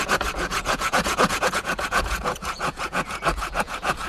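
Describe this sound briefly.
A knife scraping and shaving wood to make tinder for a fire.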